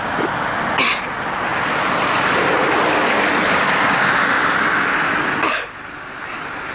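An electric train passing, a broad rushing noise that swells and then drops away suddenly, with two sharp clicks, one about half a second in and one near the end, on an old camcorder recording.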